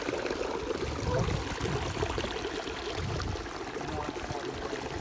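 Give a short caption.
Water running and trickling over rocks in a creek at a waterfall, a steady rushing, with a few short low bumps.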